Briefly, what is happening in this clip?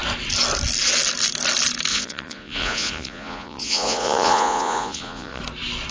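Shimano Stradic 3000 spinning reel being cranked.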